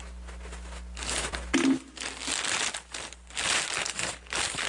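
Orange plastic shipping pouch crinkling in irregular bursts as it is cut open with scissors and pulled apart, starting about a second in.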